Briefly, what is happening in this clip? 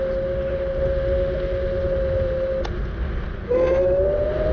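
Kugoo G-Booster electric scooter's hub motors whining in steady tones that slowly rise and fall in pitch with speed, over a continuous wind rumble on the microphone.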